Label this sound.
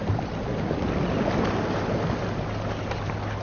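sea waves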